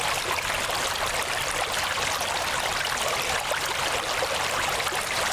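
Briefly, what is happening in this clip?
Steady rushing noise like running water, even and unchanging, with a faint low hum beneath it: the masking sound of a subliminal recording.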